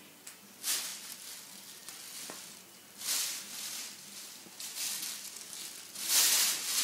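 Plastic carrier bag crinkling in a few short bursts as a cat shifts about on and inside it, the loudest burst near the end.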